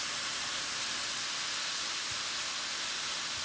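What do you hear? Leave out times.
Ribeye steaks sizzling on the hot plate of an Oster ceramic electric reversible grill, a steady hiss. A couple of light clicks come late on.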